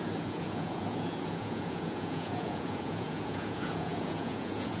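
Steady background hum and hiss, with no distinct knife strokes or knocks standing out.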